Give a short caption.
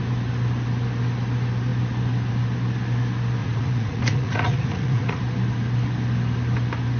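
A steady low hum throughout.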